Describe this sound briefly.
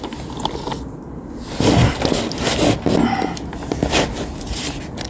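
Tool-handling noise: irregular knocks, clicks and scrapes as a cordless drill fitted with a flexible shaft extension is picked up and set onto a screw on the bike frame.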